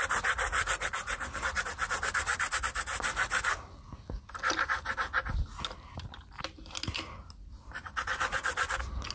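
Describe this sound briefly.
Black colored pencil shading back and forth on paper, a fast scratchy rubbing in long runs broken by several brief pauses.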